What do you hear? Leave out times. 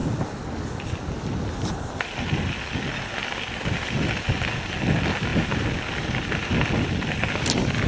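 Wind buffeting the microphone of a camera on a moving mountain bike, over the rumble and rattle of the bike rolling.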